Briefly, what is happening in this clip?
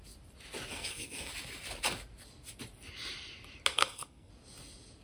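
Paintbrush scrubbing wet earth-colour paint over hardened plaster scenery: faint scratchy strokes in two spells.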